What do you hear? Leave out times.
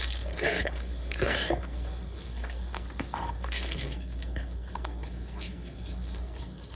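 Close-up eating sounds: chewing and crunching of a natto and raw bonito rice bowl with crisp nori seaweed, with a wooden spoon stirring and scraping in the plastic bowl.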